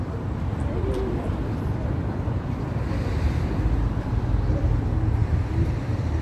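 Wind buffeting the microphone in a steady low rumble, over the hiss of street traffic, with a brief swell of hiss about two and a half seconds in.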